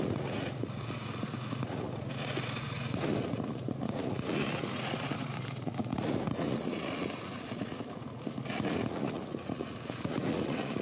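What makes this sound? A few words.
fireworks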